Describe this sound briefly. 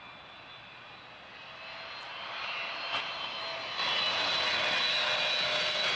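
Boeing 777-300ER's twin GE90 turbofans on final approach.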